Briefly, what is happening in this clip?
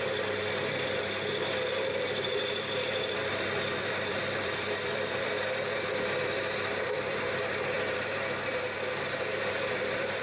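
Myford Super 7B lathe running steadily at reduced spindle speed while an inserted-tip parting tool cuts into a steel bar lubricated with cutting fluid: an even machine hum with the noise of the cut over it.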